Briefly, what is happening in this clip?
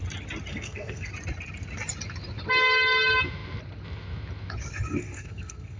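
Inside a car's cabin on a dirt road.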